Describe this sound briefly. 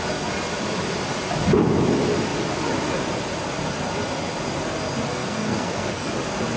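LMS Fowler Class 3F 'Jinty' 0-6-0 tank engine venting steam in a loud, steady hiss.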